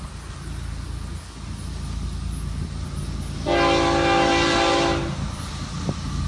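An approaching Florida East Coast Railway GE ES44C4 diesel locomotive, heard as a low rumble. About three and a half seconds in, its horn sounds one chord held for about a second and a half.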